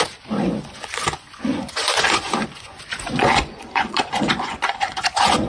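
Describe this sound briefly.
Giant panda biting and chewing bamboo shoots.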